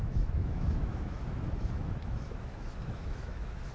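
Gusty wind buffeting a GoPro's microphone, a low, uneven rumble that eases slightly toward the end.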